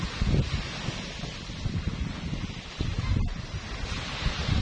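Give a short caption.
Small waves breaking and washing up a sandy shore.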